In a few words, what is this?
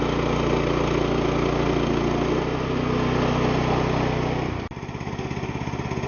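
sawmill engine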